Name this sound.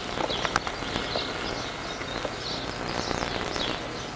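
bird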